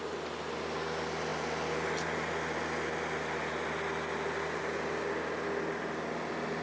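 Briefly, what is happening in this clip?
John Deere mini excavator's engine running steadily while it digs a trench in clay soil.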